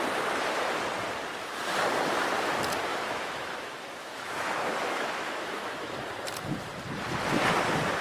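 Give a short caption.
Sea waves washing ashore.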